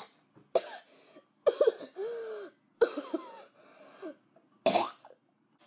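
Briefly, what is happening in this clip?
A boy coughing and clearing his throat in about eight short, sharp bursts, his mouth burning from a spicy hot pickle he has just eaten.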